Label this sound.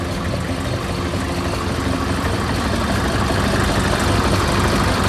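truck engine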